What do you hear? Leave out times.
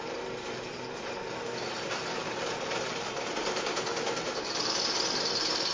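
A few clicks.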